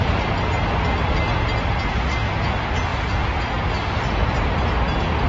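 Steady low rumble of a diesel freight locomotive out of sight down the line, with no distinct knocks or horn blasts.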